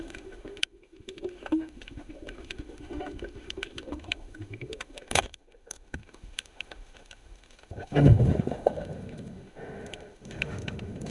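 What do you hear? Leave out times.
Underwater bubbling and gurgling around a diver, with several louder gushes of bubbles and stretches of a steady low hum in between.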